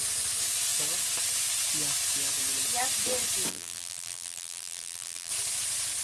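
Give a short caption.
Freshly added ridge gourd and potato pieces sizzling in hot oil in a wok over a wood fire: a steady frying hiss.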